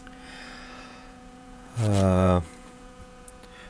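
A steady electrical mains hum, with a brief, low, voiced 'mm' from a man about two seconds in.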